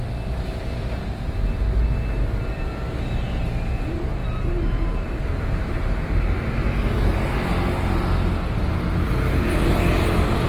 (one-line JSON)
{"title": "Taoyuan - Traffic noise", "date": "2013-09-11 07:51:00", "description": "In front of a convenience store, Sony PCM D50 + Soundman OKM II", "latitude": "24.99", "longitude": "121.32", "altitude": "106", "timezone": "Asia/Taipei"}